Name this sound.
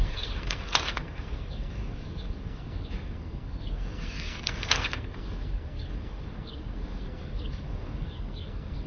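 rooster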